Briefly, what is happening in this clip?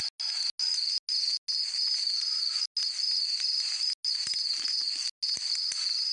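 Crickets trilling steadily in a high, continuous, slightly pulsing chorus.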